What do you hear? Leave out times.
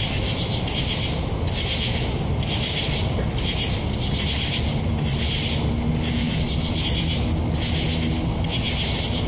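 Night insect chorus of crickets and other singing insects.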